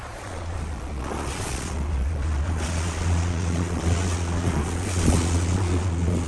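Outboard-powered motorboat running over open sea: a steady low engine drone with the rush of water along the hull and wind buffeting the microphone, growing a little louder after about a second.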